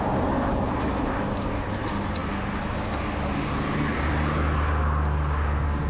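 Steady wind and riding noise on a bicycle-mounted camera's microphone. From about three and a half seconds in, a low engine-like drone grows louder.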